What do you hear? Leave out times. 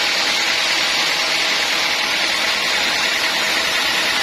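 Sawmill band saw running as its blade cuts lengthwise through a dense-grained teak beam.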